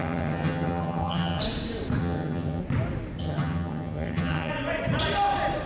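Basketball game noise in a gymnasium. A ball is bouncing, sneakers give several short, high squeaks on the hardwood floor, and players' and spectators' voices echo through the hall.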